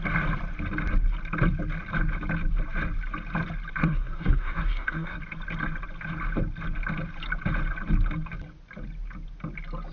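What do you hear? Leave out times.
Water lapping and sloshing against a small wooden sailing dinghy's hull in light air, with wind rumble on the microphone and scattered light knocks from the boat.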